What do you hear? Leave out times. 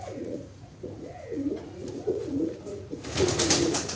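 Domestic pigeons cooing over and over in the loft.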